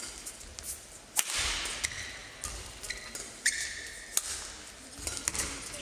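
Badminton rally: a string of sharp racket strikes on the shuttlecock about a second apart, with short squeaks of shoes on the court mat and the thud of footfalls between them.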